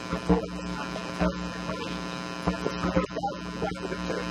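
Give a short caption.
Steady electrical mains hum, a buzz with many evenly spaced overtones, with faint indistinct sounds coming and going over it.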